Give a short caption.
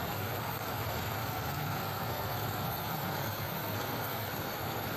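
Several OO gauge model trains running on the track.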